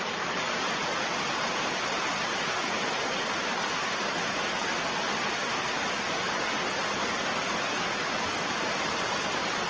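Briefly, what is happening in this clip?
Heavy rain falling steadily, an even, unbroken hiss of water.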